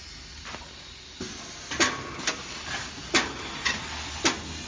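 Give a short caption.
Automatic premade-bag packing machine running through its cycle: sharp clicks and knocks from its pneumatic grippers and cylinders, with air hissing, over a steady low machine hum.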